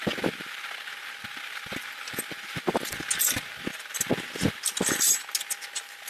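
Irregular knocks, clanks and light rattling from the basketball backboard and its steel mounting frame being lifted and carried, heaviest about three seconds in and again around five seconds. A faint steady tone runs underneath.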